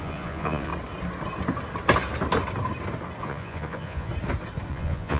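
Narrow-gauge Quarry Hunslet saddle-tank steam locomotive running past and away along the track, with its wheels clicking over the rails and a few sharp knocks over a low rumble.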